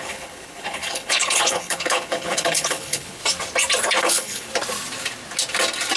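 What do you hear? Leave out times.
Metal-on-metal clunks, clinks and scraping as the tailstock of an EMCO V10-P lathe is slid onto the bed ways and fitted. The knocks come irregularly.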